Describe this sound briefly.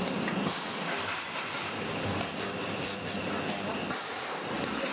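Automatic steel wire mesh welding machine running.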